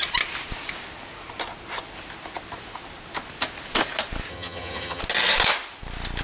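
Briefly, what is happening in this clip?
Cardboard product box being opened by hand: irregular scrapes, rustles and sharp clicks as fingers work at the flaps and seal.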